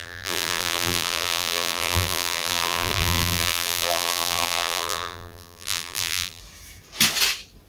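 Plastic packaging and bubble wrap crinkling and rustling for about five seconds as it is pulled out of a cardboard box, then a few short rustles and knocks as a guitar in a plastic bag is lifted out.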